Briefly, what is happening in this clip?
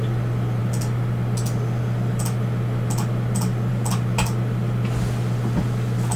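Scattered clicks from a computer keyboard and mouse, irregular and spaced out, over a steady low hum.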